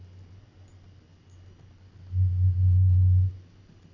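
A steady low hum that swells for about a second, around two and a half seconds in, into a much louder low buzz, then drops back.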